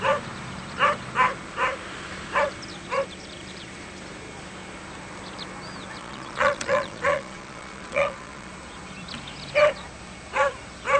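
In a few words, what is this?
dog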